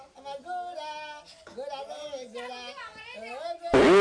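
People talking in a rather high-pitched voice, with a sudden, much louder wavering sound cutting in right at the end.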